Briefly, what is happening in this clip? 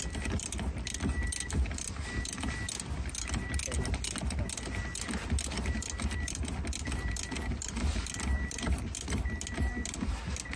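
Ratchet wrench clicking rapidly as it turns a bolt, in quick runs of clicks.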